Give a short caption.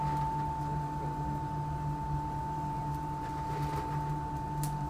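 Electric blower fan running steadily: a constant high whine over a low hum and rumble, with a few light clicks and knocks.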